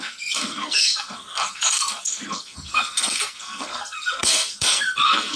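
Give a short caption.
Torque wrench working on the cylinder head bolts of a Mitsubishi L300 diesel engine: an irregular ratcheting rattle as the bolts are pulled tight.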